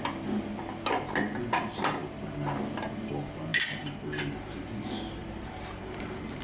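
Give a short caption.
Clear acrylic cotton-pad container and its lid clicking and knocking against each other and the ceramic sink as it is filled and closed, several sharp knocks.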